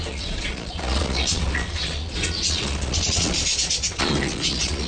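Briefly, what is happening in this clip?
Small finches bathing in a shallow water tray: bouts of splashing and wing-flapping.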